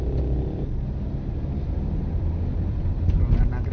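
Low, steady rumble of a car's engine and tyres heard from inside the cabin while driving slowly in traffic, with a brief faint higher sound about three and a half seconds in.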